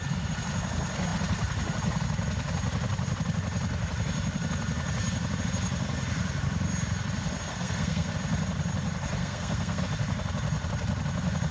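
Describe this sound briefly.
Boeing CH-47 Chinook tandem-rotor helicopter running on the ground: a loud, steady deep rotor rumble with a thin, steady high whine from its turbine engines.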